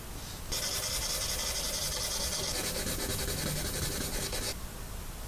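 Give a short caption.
Charcoal stick scratching across drawing paper in quick, rasping strokes.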